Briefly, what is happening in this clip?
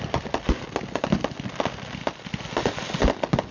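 Professional fireworks display in a dense barrage: many aerial shells and rising comets bursting in quick succession, a near-continuous run of bangs and booms with no pause.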